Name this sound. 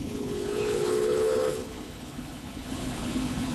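steam whistle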